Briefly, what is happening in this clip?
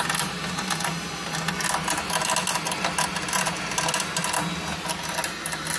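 Buderus gas boiler making a continuous fast rattling and clicking over a steady low hum: the fault noise the owner is filming.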